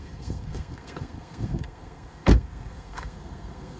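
A Ford Focus driver's door is unlatched at the start, there are rustles and knocks as someone climbs out, then the door is shut with a single thud about two seconds in. A low steady hum runs underneath.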